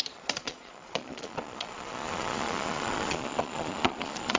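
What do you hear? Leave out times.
Irregular sharp clicks and knocks of metal parts as a router motor is handled and seated into a router lift.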